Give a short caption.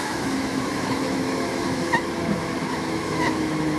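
A honey bee swarm buzzing steadily, with the wavering hum of single bees flying close past rising and falling in pitch.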